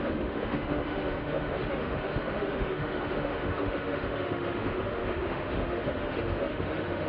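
Suzuki GS500E parallel-twin engine running steadily at a road cruise, under a constant rush of wind and road noise on a helmet-mounted microphone.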